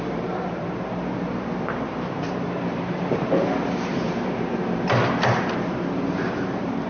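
Two sharp clacks about half a second apart, a little past the middle: the latch of a shaved-handle car door, worked by an electric door popper, releasing and the door coming open. A steady low hum underneath.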